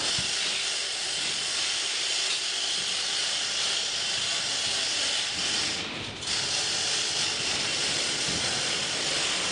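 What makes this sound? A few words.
hiss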